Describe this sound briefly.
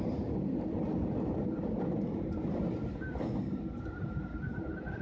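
Osaka Metro 22 series subway train running, heard from inside the car as a steady rumble with wheel-on-rail noise.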